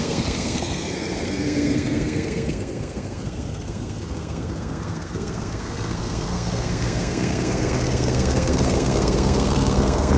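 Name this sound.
helicopter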